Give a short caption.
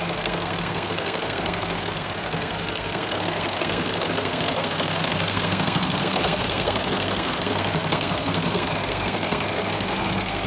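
Twin Mamod live-steam engines of a Meccano model locomotive running.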